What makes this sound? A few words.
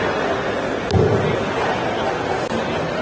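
dartboard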